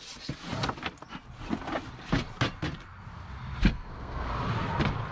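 Handling noise as a folded plastic table is pulled out of a wooden under-bed storage compartment: a series of knocks and clatters, the loudest about three and a half seconds in, followed by scraping and rustling.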